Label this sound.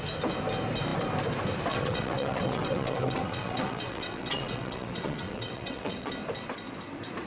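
electric locomotive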